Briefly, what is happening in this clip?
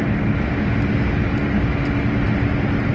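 Steady road and engine rumble of a moving car at cruising speed, heard from inside the vehicle.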